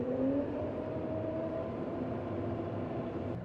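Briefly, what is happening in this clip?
New Holland tractor's diesel engine running, heard from inside the cab.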